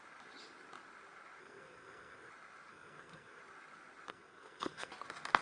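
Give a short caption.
Handling of a stitched plastic embroidery canvas.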